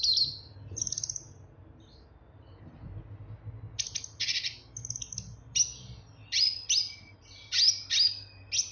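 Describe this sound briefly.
Cucak cungkok (a leafbird) singing a varied run of sharp chirps and whistled phrases, some falling.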